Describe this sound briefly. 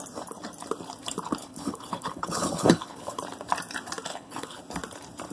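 A dog eating its dinner from a bowl: steady irregular crunching, chewing and licking clicks, with a few louder knocks spread through as its muzzle works the food around the bowl.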